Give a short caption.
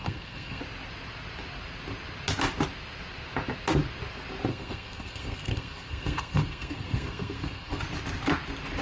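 A cardboard product box being handled and opened by hand.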